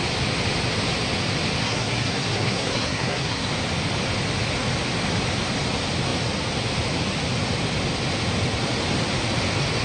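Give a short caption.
Tamsa river in flood, its torrent of muddy water rushing past in a steady, unbroken roar.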